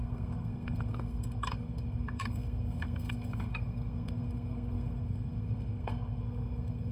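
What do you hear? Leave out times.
Wood campfire crackling, with a few sharp pops scattered through, over a steady low hum.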